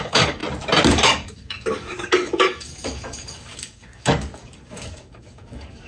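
Pie plates clinking and knocking against each other as they are taken out: a handful of sharp clinks and knocks spread over several seconds, the loudest about half a second in.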